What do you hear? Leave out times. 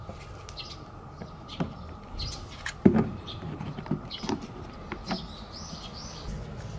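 Wooden track pieces and plastic building blocks of a marble run being handled and fitted together, giving scattered knocks and clicks, while small birds chirp in the background.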